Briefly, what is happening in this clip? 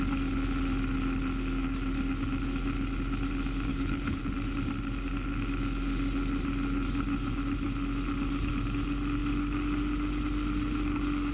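A vehicle's engine droning steadily at cruising speed over wind and road noise, its pitch wavering slightly.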